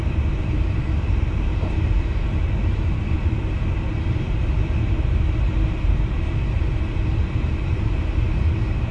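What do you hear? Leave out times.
Steady cab noise of an NS VIRM double-deck electric train under way: a constant low rumble from the running gear with a steady hum over it.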